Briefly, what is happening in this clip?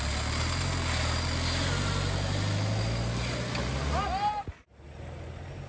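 Off-road 4x4 engines running and revving under load during a night winch recovery, with an electric winch pulling a vehicle up a steep muddy bank.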